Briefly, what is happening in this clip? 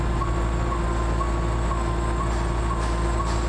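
A bucket truck's Caterpillar C7 diesel engine running steadily to drive the hydraulics, with a steady hydraulic whine, while the front outrigger is lowered.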